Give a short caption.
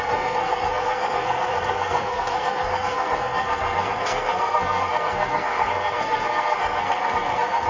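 HO scale model train running along the track: a steady electric motor whine with an even, rapid pulsing from the wheels rolling on the rails, and a few sharper clicks.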